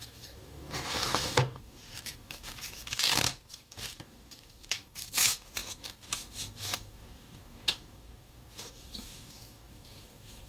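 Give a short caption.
Hands handling tools and small materials at a workbench.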